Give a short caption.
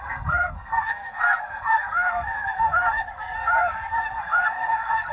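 A continuous chorus of snow goose calls: many short, high honks overlapping without a break.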